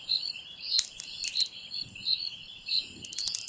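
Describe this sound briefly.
Night insect chorus.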